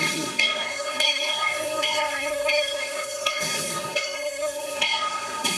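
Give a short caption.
A two-foot gauge steam train passing slowly: steam hissing.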